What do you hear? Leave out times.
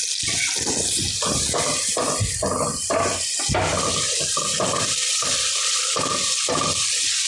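Chopped coriander and garlic sizzling in hot oil in a pot, a steady hiss, with the repeated clicks and scrapes of a spatula stirring them against the pan.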